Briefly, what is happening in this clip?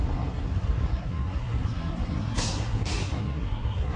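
Street traffic noise: a steady low rumble of passing vehicles.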